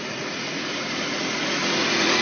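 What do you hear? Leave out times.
A motor vehicle's engine running steadily and growing louder as it approaches, with a couple of faint ticks early on.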